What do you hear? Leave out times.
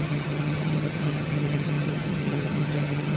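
A steady low machine hum in a kitchen, with a few light clinks of a wok and its ceramic lid.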